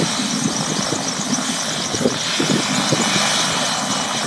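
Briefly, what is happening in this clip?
Small turbine helicopter running on the ground with its rotor turning: a steady engine whine and rotor noise.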